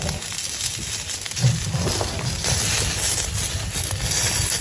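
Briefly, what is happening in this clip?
Wire grilling basket of chicken wings handled on a wood-burning tent stove.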